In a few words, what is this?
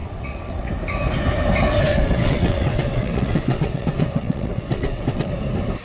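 train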